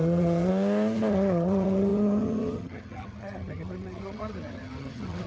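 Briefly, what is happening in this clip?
Peugeot 106 rally car's four-cylinder engine revving hard on a stage, its pitch dropping and climbing again and again as the driver lifts, brakes and changes gear.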